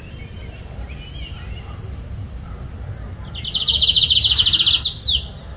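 Lined seedeater, a young male still in brown plumage, singing one rapid trill about a second and a half long, ending in two quick sliding notes.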